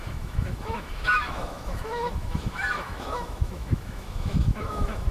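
Canada geese honking: several short honks a second or two apart.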